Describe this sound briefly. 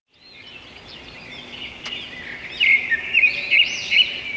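Birds chirping.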